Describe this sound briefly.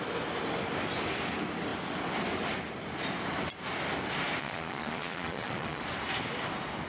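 CRRC 7000-series rapid-transit cars running along elevated track: a steady, loud rail rumble with wheel clatter and a few brief high-pitched wheel squeals.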